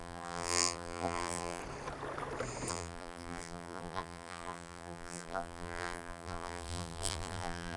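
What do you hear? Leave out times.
Small waves lapping and splashing against the hull of a drifting fishing boat, with a few faint clicks and knocks scattered through.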